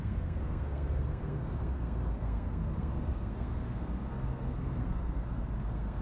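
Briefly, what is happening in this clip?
Steady city street traffic: cars passing and engines running, with a heavy low rumble.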